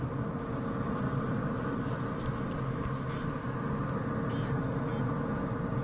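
Steady mechanical hum of a running pellet grill's combustion fan, a constant low drone with a steady tone above it and no change in pitch.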